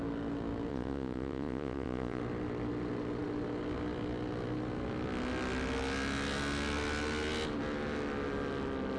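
Motorcycle engine running steadily on the move, heard from the rider's own bike, its pitch drifting gently up and down. From about four and a half seconds in to nearly seven and a half seconds in, a louder rushing noise rises over it.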